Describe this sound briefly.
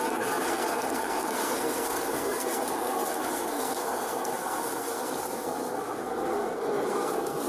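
Brushed 550 electric motor and geared drivetrain of an HG P408 1/10 RC Humvee crawler, whining and clicking as it crawls slowly, with rattling and scraping from tyres and chassis on rocks and dry leaves.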